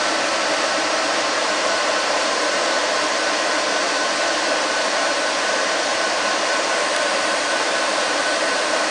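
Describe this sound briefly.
Steady interior noise of a streetcar: a constant rush of fan and air-conditioning air with faint steady tones underneath.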